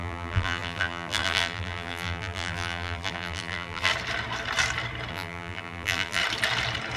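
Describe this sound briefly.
A puppy lapping water from a bowl, in bursts of quick laps with short pauses, over a steady low hum.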